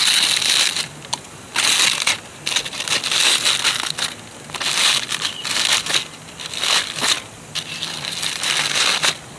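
Aluminum foil crinkling and crumpling in short irregular bouts, about every second, as fingers peel open a hot, fire-blackened foil cooking packet.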